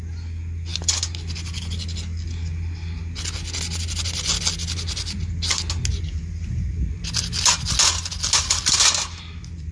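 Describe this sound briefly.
A ferro rod (fire steel) scraped hard with a metal striker to throw sparks onto cotton wool tinder: a run of rasping strokes.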